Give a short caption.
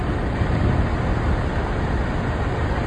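Heavy diesel demolition equipment running steadily, a constant low engine noise with no distinct impacts.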